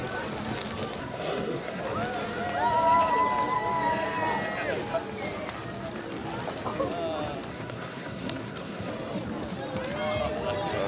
Tankwa Town, Northern Cape, South Africa - The Union Burn
Inner perimeter recording of the art piece Union being burned at Afrikaburn in 2019
Namakwa District Municipality, Northern Cape, South Africa, 2 April 2019, 20:21